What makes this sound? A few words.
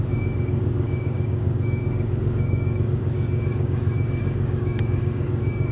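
backup alarm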